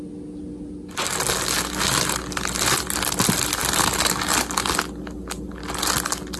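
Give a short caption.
A steady low hum.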